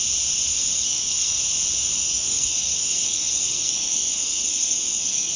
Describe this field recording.
Cicada chorus captured in the Summer of 2018 in Alqueva.